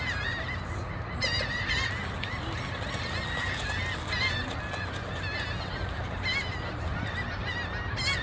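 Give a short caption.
A flock of waterbirds calling.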